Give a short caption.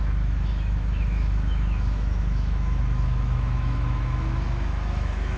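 A vehicle engine running steadily as a low hum.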